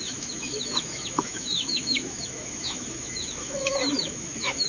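Chickens calling: many short, high, falling peeps repeated throughout, with a few lower clucks, over a steady high-pitched hiss.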